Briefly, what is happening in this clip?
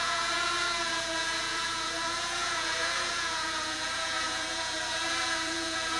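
ROA Parkour 280 racing quadcopter's motors and propellers buzzing as it hovers and drifts low. The pitch keeps wavering up and down as the throttle is constantly corrected.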